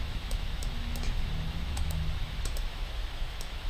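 About six sharp clicks of a computer mouse button, spaced irregularly, over a low steady background hum.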